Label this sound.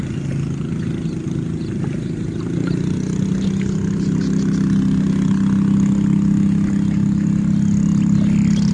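engine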